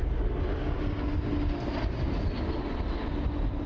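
Formation of L-39 Albatros jet trainers passing overhead, with a steady engine roar and a high whine that slowly falls in pitch through the middle.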